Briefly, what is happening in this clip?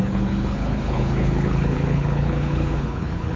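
A GMC Denali's 6.0-litre V8 pulling hard under acceleration, heard from inside the cabin. The engine note holds strong.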